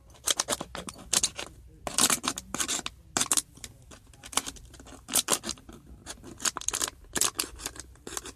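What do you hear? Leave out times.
Thin plastic water bottle crinkling and crackling as it is handled and cut through with a knife, a dense run of irregular sharp crackles and scratches.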